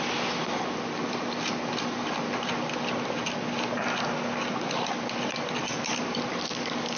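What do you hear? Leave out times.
Small hardware being handled on a carbon-fibre hexacopter frame: metal thumb screws and washers being unscrewed, lifted off and set down, and rubber isolation bushings pushed onto the posts. This gives scattered light clicks and taps.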